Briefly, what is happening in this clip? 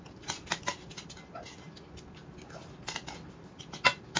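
Scattered light clicks and clinks of people eating at a table, with chopsticks and tableware knocking together.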